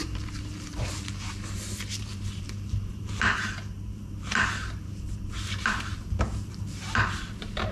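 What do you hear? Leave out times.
Kitchen knife slicing button mushrooms on a bamboo cutting board.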